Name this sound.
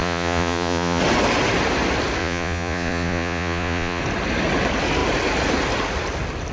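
sea surf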